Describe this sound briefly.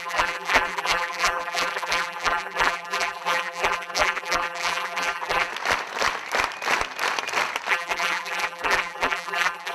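Audience applause.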